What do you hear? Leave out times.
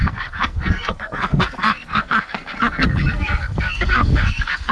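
A flock of poultry calling as feed is scattered to them: many short, overlapping calls, one after another.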